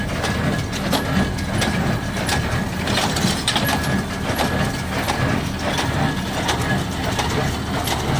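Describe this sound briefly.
New Holland BC5060 small square baler running off a tractor's PTO while baling straw: a steady mechanical clatter with repeated knocks from the plunger and gear drive, and the tractor engine running underneath.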